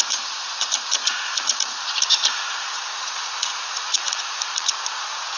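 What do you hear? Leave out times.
Great tit pecking at the feeder: a run of sharp, irregular taps and clicks, bunched in quick clusters, with short scratchy rustles between them.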